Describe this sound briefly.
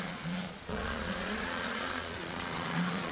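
Mercedes-Benz OM603 straight-six diesel in an off-road buggy, revved hard over and over while the buggy drifts on a muddy course.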